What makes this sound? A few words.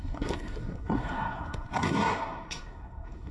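gunshot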